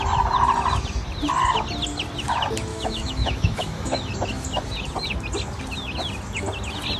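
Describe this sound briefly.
Aseel chickens clucking in short low calls.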